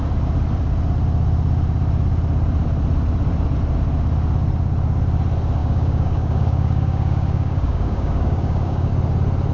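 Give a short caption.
Indian Super Chief Limited's V-twin engine running steadily under way, heard from the rider's position with road and wind noise over it.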